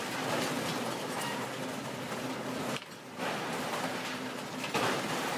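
Komatsu hydraulic excavator's diesel engine running under load as its bucket tears into a brick wall, with debris crunching and clattering down. The noise dips briefly about halfway, then a louder crash of falling rubble comes near the end.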